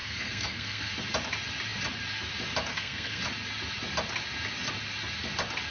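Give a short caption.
Eye drop bottle filling and capping machine running.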